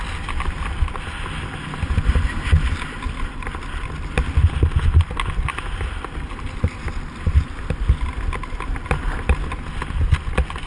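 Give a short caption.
Mono-ski (sit-ski) running over packed snow: a steady scraping rush of the ski on the snow, with irregular knocks and clatters and low rumbling surges as it turns and the outriggers touch down.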